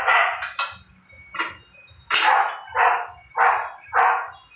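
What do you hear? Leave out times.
A dog barking repeatedly: about fifteen loud barks in short runs of two or three.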